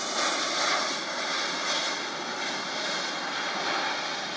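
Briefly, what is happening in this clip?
Jet engines of a Boeing 737-800 airliner on final approach and landing, with its CFM56 turbofans running at approach power.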